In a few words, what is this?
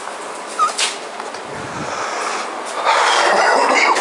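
cough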